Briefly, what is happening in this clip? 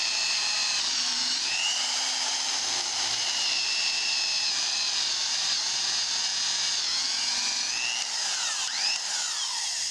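Old Black & Decker 1/4-inch electric drill, freshly cleaned and greased, running and boring into a block of wood with a steady high whine. The pitch dips briefly a few times as the bit bites and loads the motor.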